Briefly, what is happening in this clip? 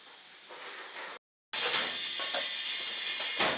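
Steady hiss, with a few short knocks and scrapes of a metal spoon against a stainless steel bowl.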